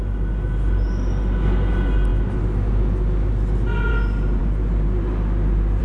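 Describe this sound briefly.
A steady low rumble.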